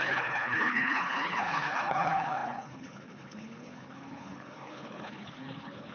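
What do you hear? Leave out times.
A drifting Nissan 240SX with a turbocharged KA24 engine: the tyres squeal loudly as it slides sideways, with the engine revving underneath.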